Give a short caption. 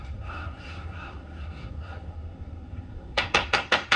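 A utensil scraping and stirring cooked ground beef in a skillet with irregular rasping strokes.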